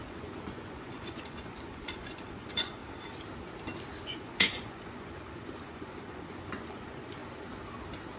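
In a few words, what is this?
cutlery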